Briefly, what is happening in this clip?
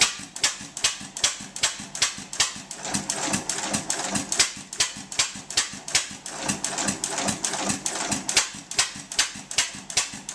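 3 1/2 HP Gould, Shapley & Muir hit-and-miss gas engine running, with a fast, even clicking and ticking and louder beats at regular intervals.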